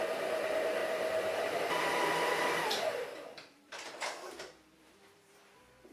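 Electric stand mixer motor running steadily while mixing flour into cake batter, then switched off about two and a half seconds in, its whine falling away as it spins down. A couple of clunks follow as the mixer head is tilted up.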